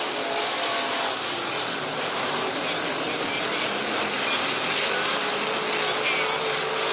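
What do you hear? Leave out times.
A pack of B-Mod dirt track race cars' V8 engines running at racing speed, a loud, steady drone of many engines at once. Their notes rise and fall as the cars accelerate and lift through the turns.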